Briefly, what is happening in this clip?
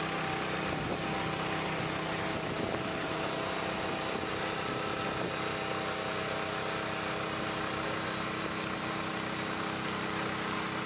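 Engine idling steadily, a constant mechanical drone with several steady tones that holds without change.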